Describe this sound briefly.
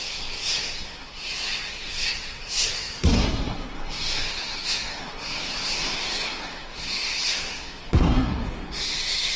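Kung fu practitioners moving through a form: many short, sharp hissing bursts of breath or movement.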